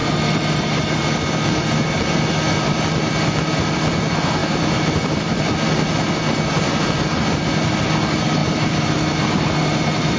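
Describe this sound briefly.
Motorcycle engine running on the move, heard from the rider's seat with wind rushing over the fairing.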